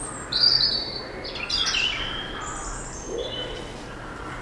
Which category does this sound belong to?
Soundscapes > Nature